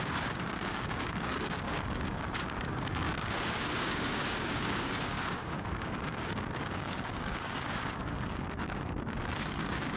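Strong wind buffeting the microphone: a loud, steady rushing noise, heaviest in the low rumble.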